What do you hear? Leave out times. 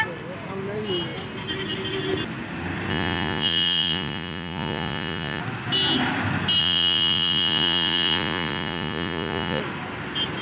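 Vehicle horns honking several times over passing road traffic.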